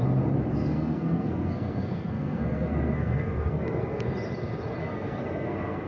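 Twin-engine jet airliner passing overhead: a steady low engine rumble with a faint high whine, loudest near the start and easing slowly.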